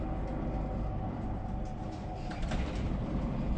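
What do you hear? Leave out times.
Cabin sound of a Mercedes-Benz O530GL Capacity articulated city bus under way: steady diesel engine and road noise.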